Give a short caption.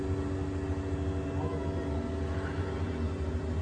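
Steady machine hum: a low rumble with several held tones.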